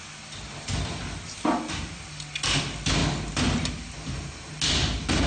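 Irregular knocks and clatters, about eight sharp hits at uneven spacing, the loudest about four and a half seconds in, over a low steady hum at the start.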